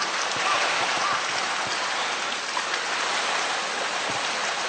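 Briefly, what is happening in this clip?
Pool water sloshing and splashing steadily as a polar bear swims and pushes a floating blue plastic tank around.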